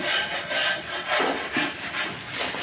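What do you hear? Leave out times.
Plaster being scooped and mixed by hand in a metal bucket.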